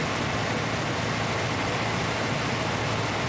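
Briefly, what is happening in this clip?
Aeronca 7AC Champion's four-cylinder air-cooled engine and propeller running steadily in cruise flight, heard from inside the cockpit with a constant rush of air over the airframe.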